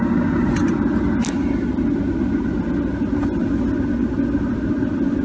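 Steady low rumble of a car heard inside its cabin, with one sharp click about a second in.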